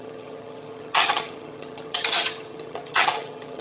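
Needle-nose pliers chipping brittle plastic out of the edge of a slim CD case: a few sharp cracks and clicks about once a second, one of them a quick double.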